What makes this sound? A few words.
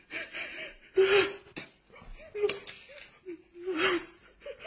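human voice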